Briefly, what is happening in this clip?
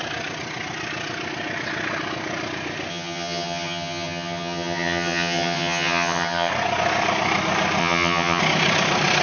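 KAI CC206 diesel-electric locomotive hauling a passenger train as it approaches.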